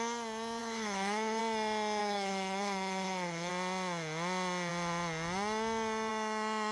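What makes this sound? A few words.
chainsaw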